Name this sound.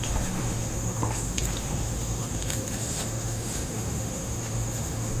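fried pastry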